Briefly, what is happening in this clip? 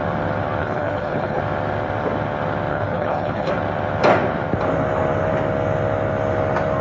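An engine running steadily, with a few sharp knocks.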